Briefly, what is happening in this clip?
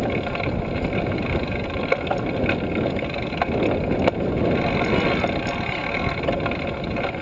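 Trail-a-bike being ridden: steady wind and rolling noise rumbling on a handlebar-mounted GoPro, with a few light clicks or rattles from the bike.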